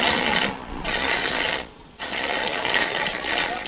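A roomful of people clapping their hands: a dense run of overlapping claps that breaks off briefly twice, about one and two seconds in.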